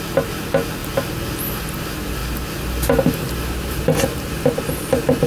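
Sharp, irregular crunching clicks from a baby Madagascar giant water skink chewing a white insect larva: a few isolated clicks about half a second in, then a quicker run of them from about three seconds on.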